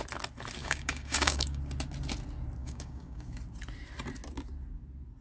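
Foil Pokémon booster pack crinkling and being torn open by hand, a dense run of crackles that thins out after about two and a half seconds.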